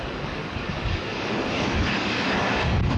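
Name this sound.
jet airliner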